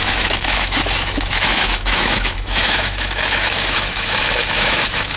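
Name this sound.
plastic packaging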